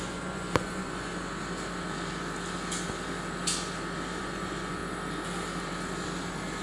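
Steady hum of hospital equipment running, with one sharp click about half a second in and a brief faint rustle near the middle as the plastic CPAP tubing and headgear straps are handled.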